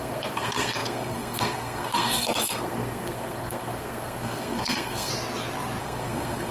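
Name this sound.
cutlery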